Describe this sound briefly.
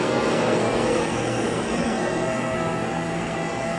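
Bentley Nevada rotor kit running, its electric drive motor and spinning shaft making a steady mechanical hum with a faint whine that rises slowly in pitch as the speed ramps up toward the rotor's natural frequency, with a calibration weight on the rotor.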